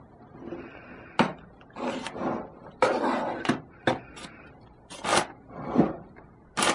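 Metal spoon spreading thick cream-cheese cheesecake filling in a parchment-lined tin: soft scrapes through the mixture broken by several sharp, irregularly spaced clicks of the spoon.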